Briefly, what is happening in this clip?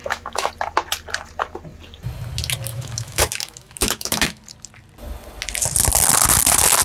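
A car tyre rolls slowly over water balloons and slime toys on wet paving with many sharp crackles and wet squishes.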